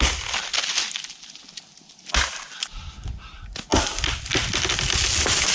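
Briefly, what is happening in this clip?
A few separate axe blows on a dead aspen trunk.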